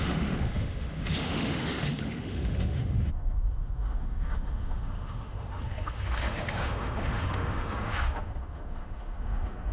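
Car tyre rolling slowly over blocks of soaked floral foam, crushing them and squeezing water out, with crackly stretches over a steady low rumble.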